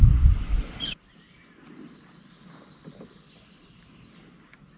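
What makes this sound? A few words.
birds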